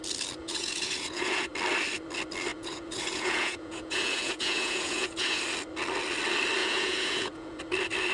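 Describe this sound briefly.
Wood lathe running with a steady motor hum while a turning tool cuts a spinning blank of walnut and epoxy: a rough scraping hiss that breaks off each time the tool lifts away and starts again.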